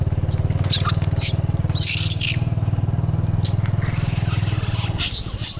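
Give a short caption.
Long-tailed macaques screeching and squealing during a squabble over food.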